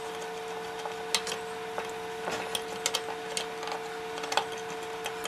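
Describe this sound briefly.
Scattered light clicks and ticks of hands handling the wires and small parts on top of a vintage electric edger motor, over a faint steady hum.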